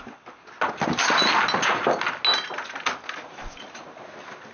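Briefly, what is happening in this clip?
Fist fight.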